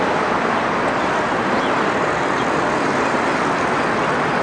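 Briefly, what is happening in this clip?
Steady city background noise: a distant traffic hum, even throughout, with no single sound standing out.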